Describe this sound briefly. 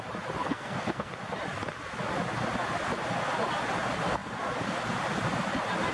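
Catamaran fireboat running fast across the harbour.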